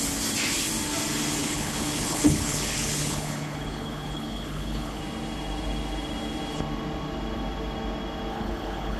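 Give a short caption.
Star SV-12 CNC Swiss-type lathe running, with a steady high whine and a lower hum.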